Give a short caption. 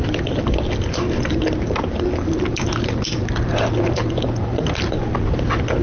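Close-miked person chewing a mouthful of curried meat by hand.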